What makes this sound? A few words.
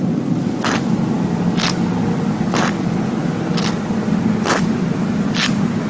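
clicks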